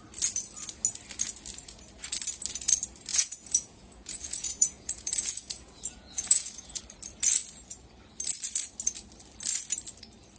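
Lead bead sinkers along the rim of a nylon cast net, about three kilograms of them, jangling and clinking in irregular bursts as the net is gathered up and shaken in the hands.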